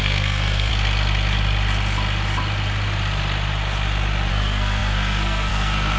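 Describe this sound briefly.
Tractor's diesel engine running steadily with a low drone while pulling a laser land leveler across the field.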